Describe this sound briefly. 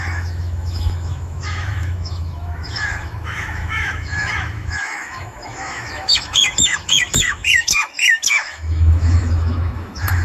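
Birds chirping and calling in repeated bursts of quick calls, with a low rumble at times underneath.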